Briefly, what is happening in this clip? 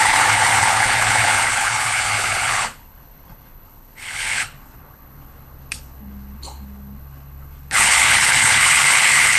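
The model two-post car lift's 12 V electric motors with 3D-printed nylon planetary gearboxes, driving the lift's threaded shafts with a hissing whir.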